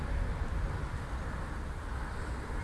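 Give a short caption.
Steady jet-engine roar of an Air Tahiti Nui Boeing 787-9 climbing away after takeoff, heavy in deep rumble.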